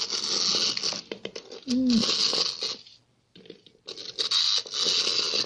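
Clockwork motor of a small plastic wind-up penguin toy whirring, in two stretches separated by a short break a little past halfway.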